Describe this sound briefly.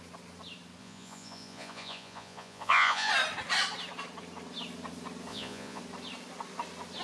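A flock of free-range chickens, a rooster and hens, clucking.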